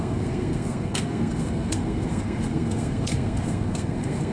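Tarot cards being dealt and laid out on a tabletop: light clicks and slides as each card is set down, heard at irregular moments over a steady low hum.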